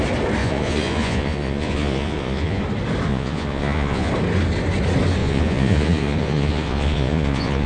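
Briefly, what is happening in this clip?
Freight cars rolling past at close range: a steady rumble of steel wheels on rail, with scattered knocks of wheels over the rail joints.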